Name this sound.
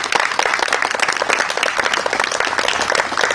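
audience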